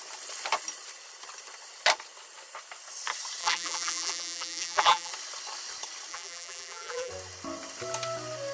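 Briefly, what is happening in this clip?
Beaten egg sizzling in a rectangular tamagoyaki pan, with long chopsticks clicking and scraping against the pan as the egg is stirred and folded.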